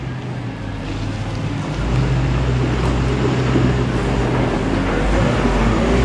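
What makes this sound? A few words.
wheel loader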